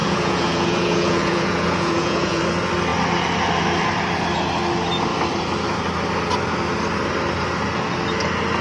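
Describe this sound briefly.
Heavy diesel construction machinery running steadily with a continuous engine drone.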